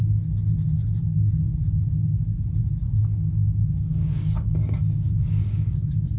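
Soft scratching of a water brush's bristles stroking paint onto watercolour paper, over a steady low hum. About four seconds in, a paper towel rustles as the brush is wiped clean.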